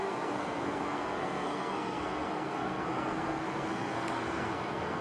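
Jet airliner engines heard from a distance as a steady rushing noise with a faint steady hum, as the aircraft rolls along the runway after landing.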